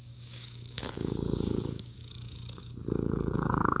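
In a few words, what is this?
cat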